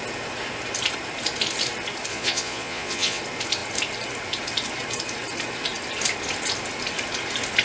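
Tap water running as a soapy makeup foundation brush is rinsed and worked between the fingers under the stream. The steady hiss carries many small, wet clicks from about a second in.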